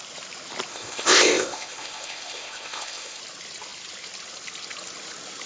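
Steady trickling, water-like hiss with scattered faint ticks. Nearly one and a half seconds in there is a short, loud rush of noise lasting about half a second.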